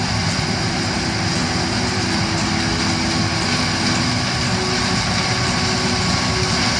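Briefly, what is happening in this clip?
John Deere 9600 combine harvesting corn: its diesel engine and threshing machinery running steadily at working speed, getting a little louder as it draws nearer.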